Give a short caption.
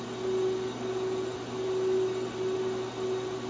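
Steady mechanical hum with a pitched whine over an even hiss; the whine drops out briefly now and then.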